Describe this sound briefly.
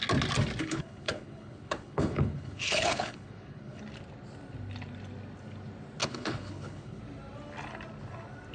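A bubble tea drink being made up: a run of short pours of liquid into a plastic cup, with several sharp knocks of containers set down on a wooden counter.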